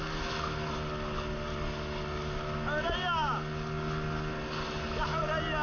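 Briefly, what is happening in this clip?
Motorboat engine running at a steady, even drone under way.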